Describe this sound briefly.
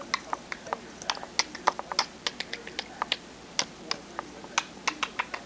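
Budgerigar whistling and chirping in short gliding notes.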